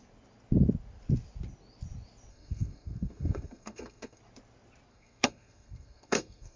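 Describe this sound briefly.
Round gauges being handled and pushed into the holes of a boat dashboard panel: scattered dull knocks and rubs with three sharp clicks.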